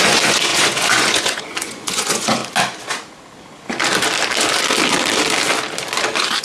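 Thin clear plastic bag crinkling and rustling as it is cut open and the grey plastic model-kit sprues inside are handled, with sharp clicks of the sprues knocking together. The rustling stops briefly about three seconds in, then starts again.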